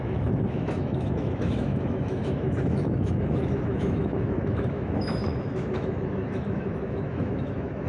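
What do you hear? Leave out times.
Open freight wagons of a goods train rolling past close by: a steady rumble with the wheels clicking over the rail joints.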